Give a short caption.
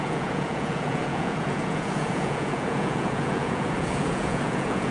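Many ceiling fans running at once: a steady whir of spinning blades and moving air.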